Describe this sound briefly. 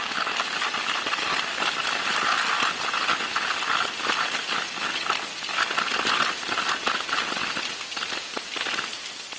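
Narrow-gauge rail trolley running along the track, its wheel and track noise sped up into a dense, steady crackle of fine clicks and rattles.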